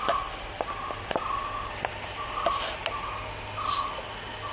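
Radio-controlled rowing boat's oar mechanism working through its strokes: a short mid-pitched sound repeating about every two-thirds of a second, with sharp clicks five times, over a low steady hum.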